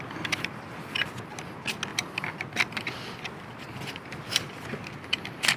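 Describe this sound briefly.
Handling noise from a folding camp chair being unpacked and put together: nylon fabric rustling, aluminium poles clicking and scraping, and footsteps on dry leaf litter.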